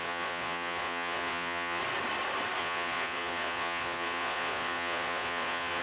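Heljan Class 45 OO gauge model locomotive's motor and drive running steadily on a rolling road: a continuous mechanical whir with a faint whine. The model is fresh out of the box and not yet run in.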